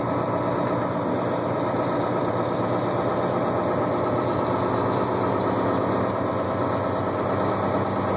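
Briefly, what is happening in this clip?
Steady engine hum and road noise heard from inside a vehicle's cab as it drives along the highway.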